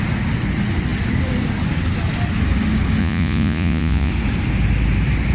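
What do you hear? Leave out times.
Steady rumbling noise with a hiss above it, unbroken throughout.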